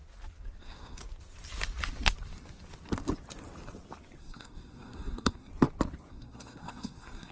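A horse chewing tree bark: irregular crunching and cracking bites, with the sharpest snaps a little over one and a half seconds in and a cluster around five and a half seconds in.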